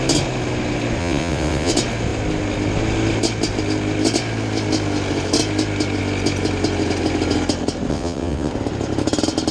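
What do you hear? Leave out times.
Suzuki LT500R Quadzilla's 500cc two-stroke engine with FMF exhaust, ridden hard: a steady high-revving run.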